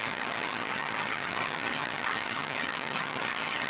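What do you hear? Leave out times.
Rapier looms, converted from shuttle looms and weaving plain cloth, running together in a dense, steady, rapid mechanical clatter, with a low steady hum beneath.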